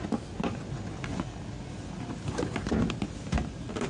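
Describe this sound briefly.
Fingers handling a cardboard product box, picking and tapping at its flap to open it: irregular sharp taps and clicks of cardboard.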